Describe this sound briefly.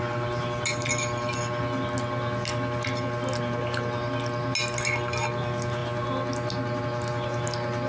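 Metal spoon scraping and clinking against a ceramic mug while scooping mashed avocado: scattered sharp clinks.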